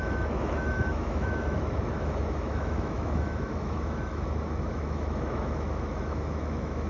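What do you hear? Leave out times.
Heavy diesel earthmoving plant running with a steady low rumble.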